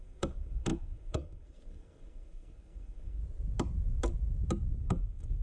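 A chisel being struck, chopping out wood to shape a recess for the door's pivot. Two runs of four sharp blows, about two a second, with a pause of about two seconds between them.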